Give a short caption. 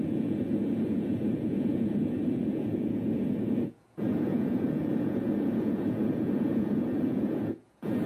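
A Renpho white noise sleep machine steps through its built-in white noise and fan sounds.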